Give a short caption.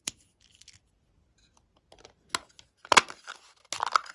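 Small plastic cosmetic containers being handled and opened: irregular clicks, snaps, taps and scrapes in clusters.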